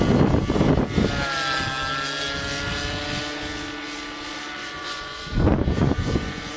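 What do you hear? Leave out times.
Thunder Tiger 53 two-stroke glow engine with a 3D muffler running a nitro RC helicopter in flight, its note rising and falling as the model manoeuvres.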